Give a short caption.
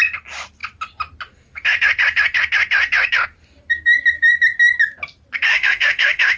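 A pied male cockatiel singing. First come a few short, rising whistles.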